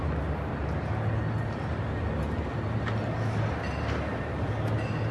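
Steady low hum and rumble of a large indoor hall while electric cars roll slowly past on the concrete floor, with a few faint ticks.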